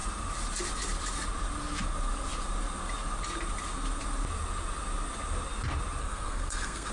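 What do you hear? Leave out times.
Bottle brush scrubbing a plastic baby bottle and its cap.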